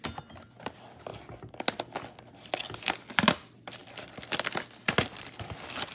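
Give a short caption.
A cardboard trading-card blaster box being torn open by hand: irregular crinkling, tearing and rubbing of cardboard and packaging, with a few sharp taps and knocks.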